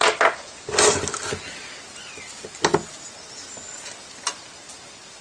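Screwdriver and hand tools clicking and scraping against a cast metal Autolite carburetor body as the tool is picked up and set into a stuck screw: a few sharp clicks, a brief rattle, then two more clicks.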